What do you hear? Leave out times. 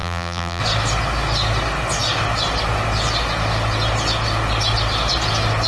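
Barn swallows twittering.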